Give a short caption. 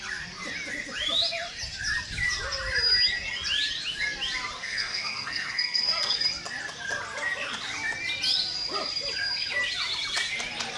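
White-rumped shamas singing, dense and overlapping: repeated clear high whistles mixed with rapid chattering and chirping phrases.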